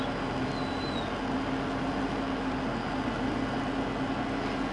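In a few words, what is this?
vehicle engine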